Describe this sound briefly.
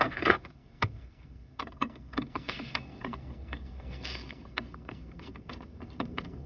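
Bolts being handled and screwed back into a car's plastic center-console trim: scattered small metallic clicks and rattles.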